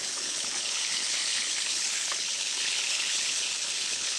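Carne de sol (salted sun-dried beef) frying in hot margarine in a pan: a steady sizzle.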